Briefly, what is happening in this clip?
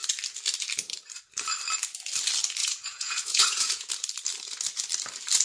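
Foil Pokémon booster-pack wrappers crinkling and rustling in the hands while metal Poké Ball tins are handled, with light clinks of the tin halves.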